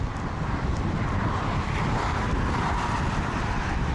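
Strong, gusty wind buffeting the microphone on a moving electric bicycle, a steady low rumble. A hiss swells and fades again around the middle.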